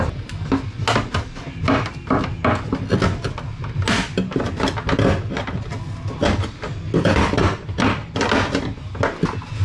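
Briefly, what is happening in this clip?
Carbon-fibre slam panel being handled and offered up over a car's radiator support: a run of irregular knocks, taps and clicks as the panel bumps against the front end.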